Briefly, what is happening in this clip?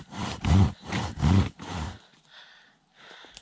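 Silky hand saw cutting through a fallen tree trunk in steady, rapid back-and-forth strokes.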